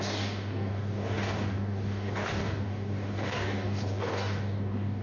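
About five sharp swishing snaps from karate techniques done in unison, the cotton uniforms snapping with each strike and block, over a steady low hum.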